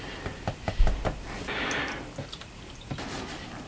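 99% isopropyl alcohol poured from a bottle into a 3D printer's resin vat, a faint splash and trickle on the FEP film lasting under a second, with a few small clicks and a soft knock about a second in.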